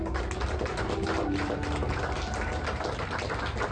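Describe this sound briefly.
A small audience applauding, with many hand claps close together.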